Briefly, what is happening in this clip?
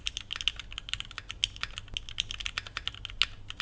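Continuous fast typing on a Bakeneko60 mechanical keyboard with lubed OA (Original Aspiration) switches, 105 g springs and ePBT keycaps: a steady, dense stream of key clacks.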